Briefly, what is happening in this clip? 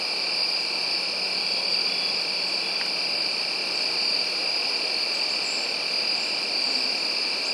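Steady insect chorus, crickets trilling without a break at two high, constant pitches.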